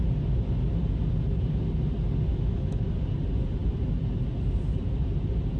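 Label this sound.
car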